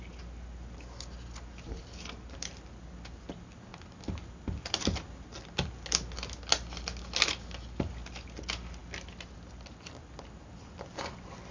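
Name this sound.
paper handling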